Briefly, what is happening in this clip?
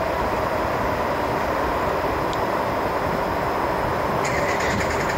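Steady outdoor background noise, a constant distant hum like far-off traffic, with no distinct events.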